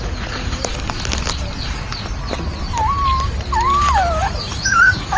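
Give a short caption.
Puppies play-fighting, giving short whines and yips that waver up and down in pitch.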